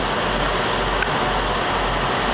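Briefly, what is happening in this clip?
Heavy diesel road machinery running steadily: a John Deere 772D motor grader working close by as it spreads gravel.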